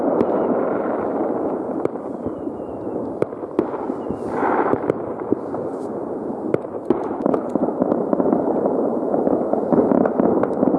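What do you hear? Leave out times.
Many fireworks and firecrackers going off at once: a continuous din of crackling and popping with frequent sharper bangs throughout.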